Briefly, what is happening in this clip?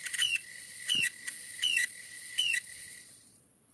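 Small game-controller DC motor running on a 9-volt battery.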